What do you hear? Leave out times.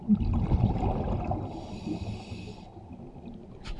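Scuba diver breathing through a regulator underwater.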